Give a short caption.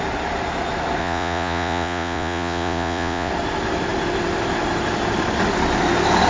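KiHa 110 series diesel railcar idling steadily at the platform.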